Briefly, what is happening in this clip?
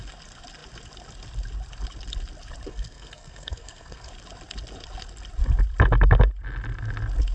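Underwater ambience recorded by a submerged camera: a steady low rumble with faint scattered clicking.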